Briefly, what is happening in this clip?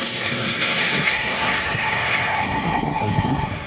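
ATR 72-600 twin-turboprop airliner passing low overhead on landing approach: the steady drone of its turboprop engines and six-bladed propellers.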